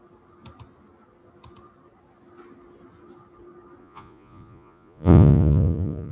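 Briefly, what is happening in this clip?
Computer mouse clicking at irregular intervals as slides are paged through, over a faint steady hum.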